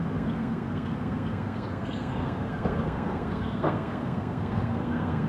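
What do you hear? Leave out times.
Freight train of double-stack container cars rolling past at steady speed.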